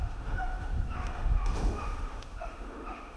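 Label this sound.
hounds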